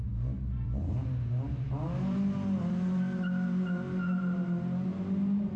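Volkswagen Golf Mk2 GTI's four-cylinder engine revving against an aftermarket ignition-cut rev limiter. It stutters roughly for the first two seconds, then the revs rise about two seconds in and are held steady at the limiter's cut, dropping back near the end.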